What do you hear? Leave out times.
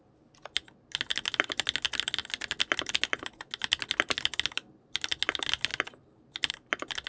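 Fast, continuous typing on a TX EO87 mechanical keyboard with lubed KTT Red Wine switches, 70 g springs, an aluminium plate, foam dampening and pudding keycaps: a rapid stream of key clacks, broken by about a dozen brief pauses.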